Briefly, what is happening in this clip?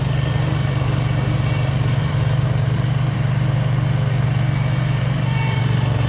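Engine of a SPIDER ILD02 remote-controlled slope mower running steadily while it cuts tall grass.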